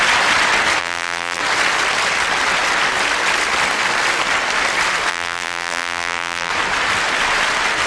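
Studio audience applauding: sustained, loud clapping of many hands.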